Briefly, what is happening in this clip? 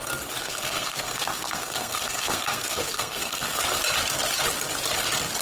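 A wire balloon whisk beating egg into creamed butter batter in a glass bowl, its wires clinking and scraping rapidly against the glass.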